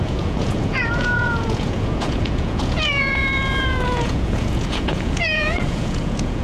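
Cat meowing three times: a short call, then a long drawn-out one that sinks slightly in pitch, then a brief one that turns upward at its end.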